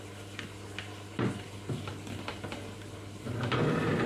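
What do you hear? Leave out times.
Plastic lid of a Philips Avent SCF870 steamer-blender jar clicked shut, one sharp click and a few lighter ones.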